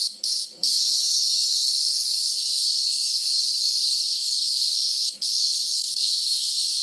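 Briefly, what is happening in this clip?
Green cicada screaming while held between the fingers, a loud, shrill, buzzing call.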